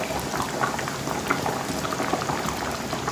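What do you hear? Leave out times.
Thick goat caldereta in coconut milk bubbling at a simmer in a frying pan: a steady run of small pops and crackles, with a sharper pop now and then.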